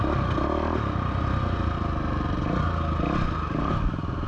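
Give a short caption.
Dirt bike engine running as the bike rides over a rough forest trail, with clatter and knocks from the bike bouncing over ruts.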